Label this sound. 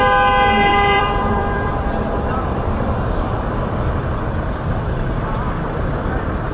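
horn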